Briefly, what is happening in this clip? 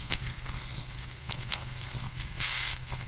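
Computer mouse clicking: sharp single clicks at uneven intervals, often in quick pairs or short runs, over a faint steady low electrical hum.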